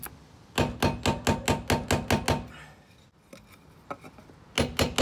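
Hammer tapping a tapered wooden block to drive a new gimbal bearing into its bore in a Volvo Penta SX bell housing. Two single taps, then a quick run of about ten taps at about five a second, a pause, and a shorter run of about six taps near the end, each with a short ring.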